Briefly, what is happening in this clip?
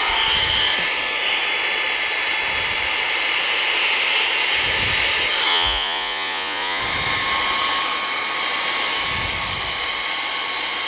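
High-speed electric rotary grinder whining steadily as it grinds down a dented corner of the tablet's metal frame.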